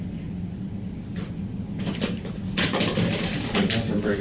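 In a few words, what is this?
plastic bottle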